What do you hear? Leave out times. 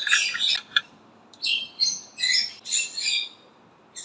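Birds chirping in quick clusters of high chirps, with short pauses between the clusters.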